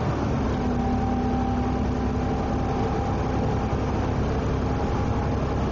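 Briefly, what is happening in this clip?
Volvo B7TL double-decker bus's six-cylinder diesel engine and drivetrain heard from the upper deck under way, whining steadily higher in pitch as it accelerates.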